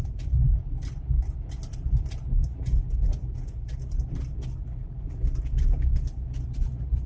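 Suzuki Carry 1.0 pickup's four-cylinder engine running under way, heard from inside the cab with road rumble, with many short light clicks or rattles throughout.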